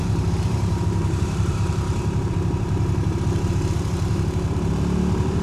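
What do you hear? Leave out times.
2006 Ducati Monster 620's air-cooled L-twin engine running under way in slow traffic, heard from the rider's seat. It runs at a steady pitch.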